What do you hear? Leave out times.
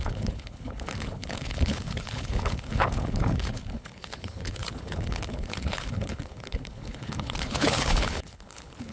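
Strong gusty wind buffeting the microphone in a rainstorm, a rough, uneven rushing with no steady tone.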